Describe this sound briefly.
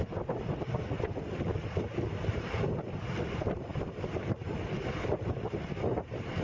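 Wind buffeting the microphone while riding along a road on an open vehicle, a steady rushing noise with uneven low gusts.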